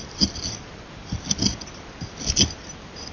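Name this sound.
digging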